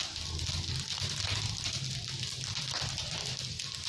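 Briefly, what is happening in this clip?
Fried rice sizzling in a hot frying pan, a continuous fine crackle with many small pops, over a steady low hum.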